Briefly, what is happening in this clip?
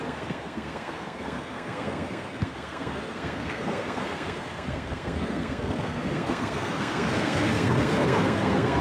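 Sea surf washing and breaking against shoreline rocks, with some wind.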